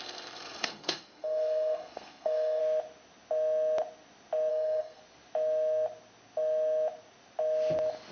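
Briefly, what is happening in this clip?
Telephone line heard through an amplifier.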